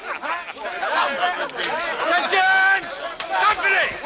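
Several men's voices talking and calling over one another, with one drawn-out shout about two and a half seconds in.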